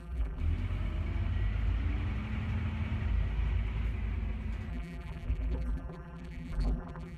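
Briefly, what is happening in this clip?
Scania OmniDecker double-decker bus heard from inside while driving: its diesel engine runs steadily with a low rumble and a few knocks and rattles from the body.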